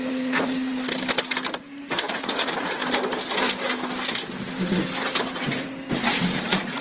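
New Way Cobra Magnum rear-loader garbage truck's hydraulic packer crushing a Pontiac Grand Am car body. A steady drone from the truck's hydraulics runs under repeated cracks, snaps and squeals of crumpling metal and plastic, with a brief lull about two seconds in.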